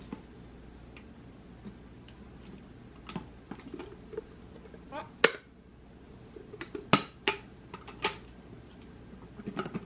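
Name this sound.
plastic handbag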